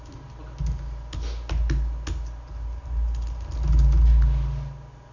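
Typing on a laptop keyboard: scattered key clicks as terminal commands are entered, with a louder low rumble about three and a half seconds in.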